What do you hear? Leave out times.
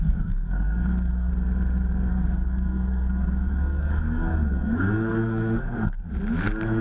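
Stand-up jet ski's engine running at speed.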